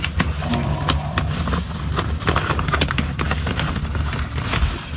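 A black plastic nursery bag crinkling and rustling as it is pulled away from a rosemary's root ball: a run of irregular crackles and clicks over a low rumble.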